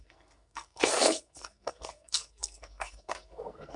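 Close-miked eating sounds: a person chewing food, with many short, wet mouth clicks and smacks. A louder crunch lasting under half a second comes about a second in.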